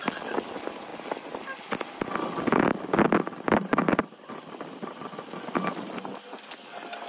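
Electric arc welding on a truck axle shaft: a steady crackle and sizzle of the arc, louder for a stretch around the middle.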